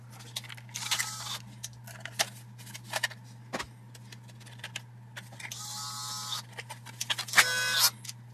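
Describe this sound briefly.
Small metal tools and brass wire clicking, tapping and scraping at a workbench, in irregular short bursts.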